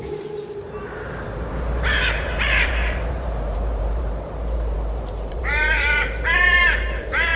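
A crow cawing: two short caws about two seconds in, then three longer caws near the end, over a faint low rumble.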